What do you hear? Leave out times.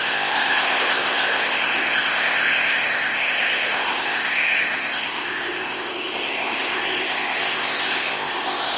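Boeing 737-8-200 MAX jet with CFM LEAP-1B turbofan engines running steadily as it manoeuvres on the runway: an even engine noise with a faint underlying whine.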